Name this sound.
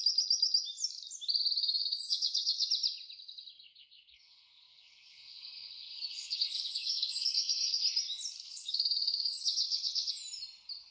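animal chirping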